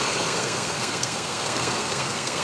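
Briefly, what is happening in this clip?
Heavy rain falling steadily on wet paving and parked vehicles: an even hiss with scattered faint ticks of individual drops.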